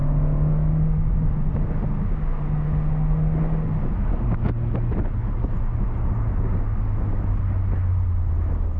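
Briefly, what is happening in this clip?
In-cabin sound of a Rover Metro running a Lotus Elise's Rover K-series four-cylinder engine, accelerating hard: the engine note climbs and drops back at each gear change several times.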